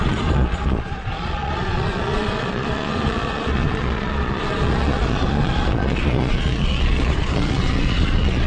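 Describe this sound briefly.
Surron Ultra Bee electric dirt bike being ridden over a dirt track: the electric motor's whine rises and falls in pitch with the throttle, over a heavy, steady low rumble from the ride.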